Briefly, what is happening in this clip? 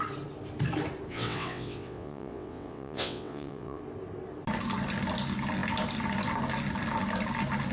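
Bathtub water splashing several times as a cat paws at a floating bottle cap.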